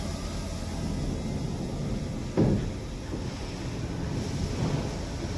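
Steady hiss and hum of a CNC vertical machining center, with one loud thud about two and a half seconds in as its sliding guard door is shut, and a lighter knock a couple of seconds later.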